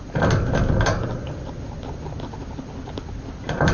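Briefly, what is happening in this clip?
Guinea pig drinking from a cage water bottle.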